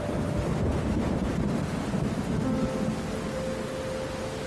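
Thunderstorm: steady heavy rain with thunder rumbling and crackling, loudest about a second in and rolling on for a couple of seconds.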